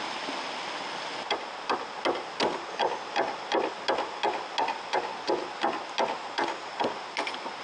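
A short wooden club knocking against a log crossbeam of a pole frame: a steady series of sharp wood-on-wood knocks, about three a second, starting about a second in.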